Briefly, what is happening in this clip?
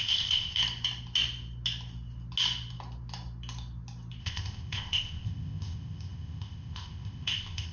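Purple oil paint being mixed in a small glass jar.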